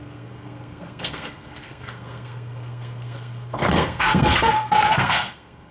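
A cat tumbles off a small end table and a lamp crashes to the floor with it: a loud clattering crash lasting over a second, about three and a half seconds in, over a low steady hum.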